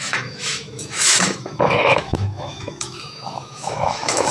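Hands pressing and patting a dough ball flat on a floured silicone mat: soft, scattered rubbing and dabbing sounds, with one sharp click a little over two seconds in.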